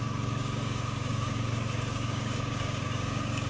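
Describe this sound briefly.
Ride-on mower engine running steadily, growing gradually louder.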